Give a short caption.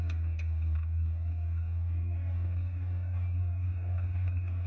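Side-by-side UTV engine running steadily under load while driving through a flooded creek.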